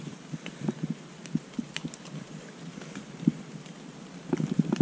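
Scattered crackles and rustles of wet leaf litter and ferns being disturbed by hand as a mushroom is picked, with a quick run of crackles near the end.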